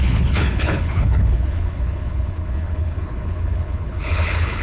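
Interior of a Sotetsu 8000 series train car: a few knocks and a heavier thump about a second in, over a steady low rumble, with a rise of hissing noise about four seconds in.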